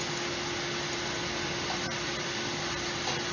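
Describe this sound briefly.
Bauer model 333 gas-fired peanut drum roaster running with its burners lit: a steady rushing noise from the gas/air mix blower and burner flames.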